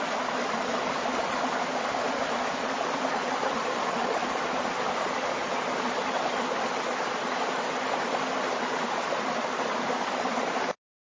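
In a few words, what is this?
running water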